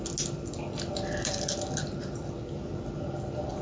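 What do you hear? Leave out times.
Cooked crab being eaten by hand: small shell cracks and wet picking sounds with chewing, a few sharp clicks scattered through.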